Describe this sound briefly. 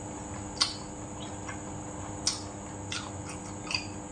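Eating sounds: chopsticks and a metal spoon clicking and tapping irregularly against a stainless steel rice bowl and ceramic dishes, with chewing, over a steady faint hum.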